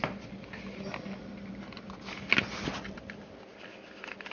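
Fingers handling and opening a small cardboard 12AX7 tube box: faint scattered rustles and clicks, a louder scrape about two and a half seconds in, and a quick run of small ticks near the end.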